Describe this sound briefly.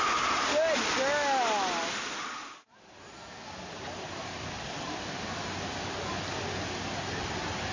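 Fountain water splashing and falling into a shallow pool, with children's voices over it. After a cut it drops to a quieter steady hiss.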